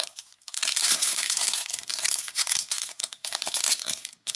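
Foil wrapper of a Panini Illusions football card pack being torn open and crinkled by hand. There is a dense run of crackling and rustling from about a second in until shortly before the end.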